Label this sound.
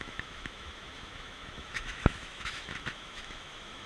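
rushing water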